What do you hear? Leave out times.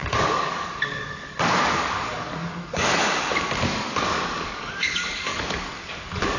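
Badminton rackets striking a shuttlecock in a doubles rally.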